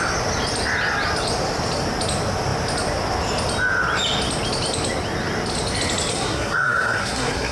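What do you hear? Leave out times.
Outdoor birdsong ambience: short bird calls at uneven intervals over a steady high hiss.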